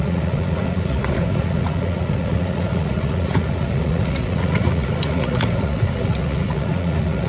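A steady low hum, with a few faint clicks and taps from hands handling crumpled paper and the plastic toy garbage truck's can.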